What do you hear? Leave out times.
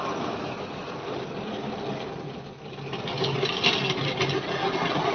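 Model railway tank locomotive running round the layout with its wagons.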